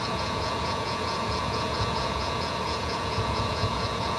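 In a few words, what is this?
heat gun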